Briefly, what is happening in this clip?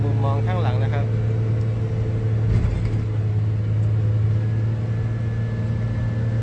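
JCB Fastrac 3230 tractor's diesel engine running at a steady working speed, heard from inside the cab as it drives a rotary tiller through the soil: an even low drone with a faint steady high whine.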